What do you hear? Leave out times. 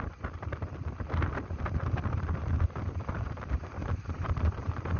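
Wind buffeting the microphone of a moving vehicle, a steady rushing with quick flutters over low engine and road noise.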